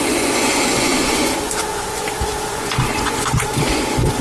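Metal tweezers scraping, clicking and tapping against the edge of an iPhone 3GS where the front screen meets the case. There is faint scraping at first, then scattered clicks from about one and a half seconds in, with two louder knocks near the end, over a faint steady hum.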